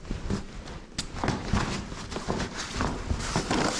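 Irregular knocks and fabric rustling as a backpack and jacket are handled close to the microphone, with a denser rustle near the end.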